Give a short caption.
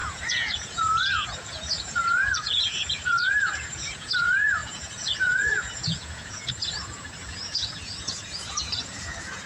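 Birds calling and chirping in the background. One bird repeats a short rising-and-falling call.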